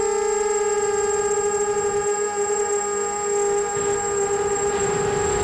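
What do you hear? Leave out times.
Brushless motors and propellers of a 250-size FPV racing quadcopter whining at a steady, fairly high pitch, heard from the onboard camera.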